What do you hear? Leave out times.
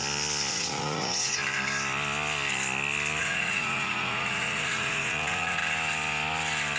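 Backpack brush cutter's small petrol engine running hard.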